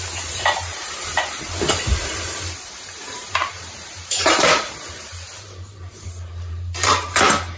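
Carpet seaming irons and metal hand tools being handled on the floor: a few light taps, then two short bursts of loud metallic clatter, about four and six and a half seconds in.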